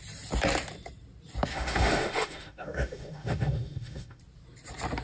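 A taped cardboard shipping box being handled and opened: a sharp knock about half a second in, then several short scrapes and rustles of cardboard and packing tape.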